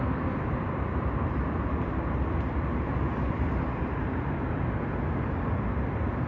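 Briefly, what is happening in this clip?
Steady low rumble of outdoor background noise.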